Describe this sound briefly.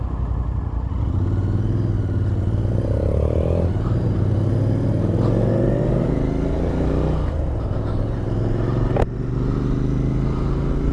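Motorcycle engines under way, from the Royal Enfield Interceptor 650 carrying the camera, with the BMW R nineT Scrambler accelerating ahead, against a steady rush of wind.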